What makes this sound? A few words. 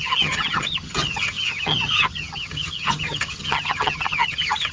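chickens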